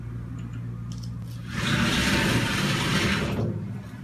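Frosted-glass sliding shower door rolling open along its track: a rushing noise that starts a little under two seconds in and lasts about two seconds.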